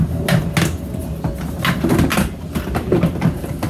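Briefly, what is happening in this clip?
Plastic clicks and taps as the lid is fitted back onto a Ninja blender pitcher and pressed into place: a scattering of faint, sharp, irregular clicks.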